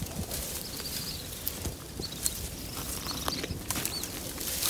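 Dry twigs and branches rustling and snapping as a small monkey scrambles through thorny brush: scattered light cracks and crackles, with a few faint high chirps.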